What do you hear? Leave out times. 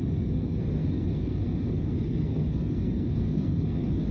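Steady drone of jet engines and rushing air heard inside the cabin of an Airbus A320-family airliner in its climb after takeoff. The sound is deep and even, with a faint steady whine above it.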